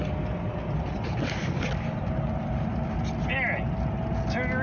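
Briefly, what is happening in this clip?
A golf cart drives along a road: a steady low rumble with a thin steady hum over it.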